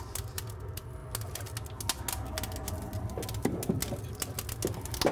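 Kindling and paper fire crackling in the firebox of a Solarfocus Therminator II log boiler, with rapid, irregular snaps over a steady low roar. The fire has caught well.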